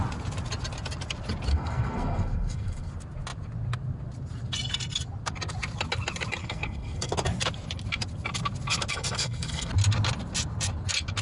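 Bell-housing bolts being threaded in and snugged down by hand: faint metal scraping, then a run of small clicks from about halfway, with a dull knock near the end.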